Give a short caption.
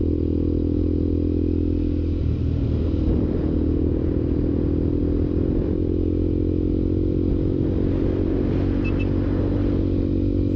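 Motorcycle engine running steadily while riding along, heard from on the bike.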